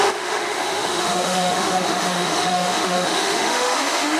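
Blendtec blender running at high speed with a jar of water, a steady motor whir over churning water. Near the end the motor tone rises in pitch.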